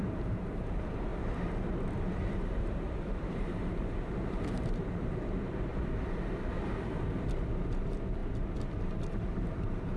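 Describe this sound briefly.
A car driving, heard from inside the cabin: steady engine and tyre-on-road rumble.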